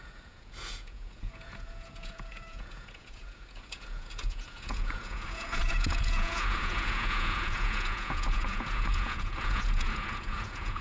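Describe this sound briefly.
Mountain bike rolling fast down a dirt trail: tyres on dirt and the bike rattling over bumps.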